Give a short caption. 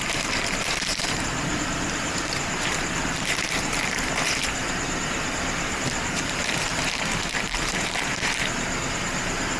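Crinkling and rustling of thin packaging wrappers being handled and unwrapped, in two stretches of crackles.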